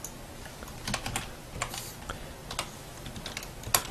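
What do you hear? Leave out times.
Keystrokes on a computer keyboard, typed in short irregular bursts of clicks, faint, over a steady low hum.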